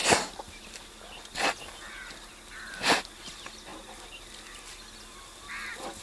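Sloth bear feeding at a termite mound with its snout: three loud, breathy puffs as it blows and sucks at the termites, about a second and a half apart.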